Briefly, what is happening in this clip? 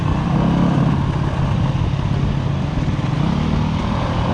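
2019 Beta 300RR Race Edition's two-stroke single-cylinder engine running under varying throttle while riding a dirt trail.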